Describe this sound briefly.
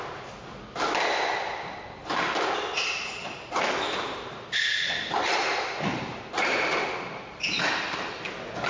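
Squash rally.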